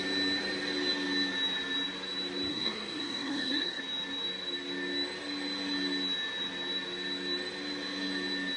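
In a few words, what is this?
vacuum cleaner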